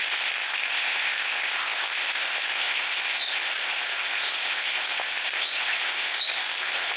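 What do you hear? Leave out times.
Steady rain falling on wet fallen leaves: an even pattering hiss made of many small drop ticks.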